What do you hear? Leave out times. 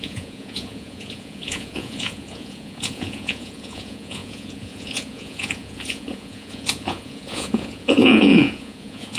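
Close-up eating sounds: wet mouth clicks and chewing, with fingers squishing rice mixed with masoor dal.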